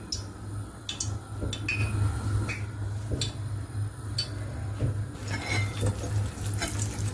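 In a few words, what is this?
frying food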